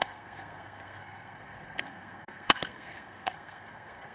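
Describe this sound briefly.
Sharp, scattered cracks and pops of softball practice.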